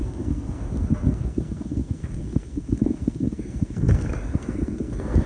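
Footsteps and handling noise from a hand-held camera while walking, heard as an irregular run of low thumps and rumbles with small clicks, a little heavier about four seconds in.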